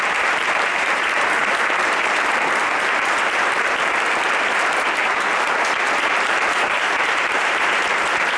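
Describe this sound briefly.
Audience applauding steadily and at full strength, a sustained ovation after a reading.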